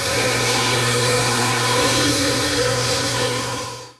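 Stationary woodworking machine running steadily, a buzzing hum that fades in at the start and fades out shortly before the end.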